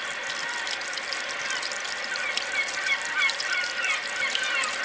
The recording consists of the layering of two soundscapes “In Situ”. The sound of the source of the Douro river, and a recording of the mouth of the river, between the cities of Porto and Vila Nova de Gaia, diffused on location through a pair of portable speakers.
I then recorded both soundscapes using two Oktava mk 012 microphones into a Sound Devices Mix pre 3.